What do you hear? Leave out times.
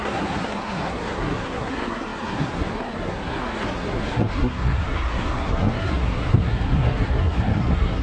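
River water rushing and splashing around a kayak surfing a standing wave in a rapid, with wind noise on the microphone.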